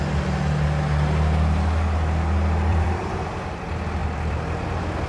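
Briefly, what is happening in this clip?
Diesel tractor engines running as a procession of tractors, among them a Claas Axion, a John Deere and a Valmet 655, drives past one after another. A deep, steady engine sound swells as each tractor comes closest.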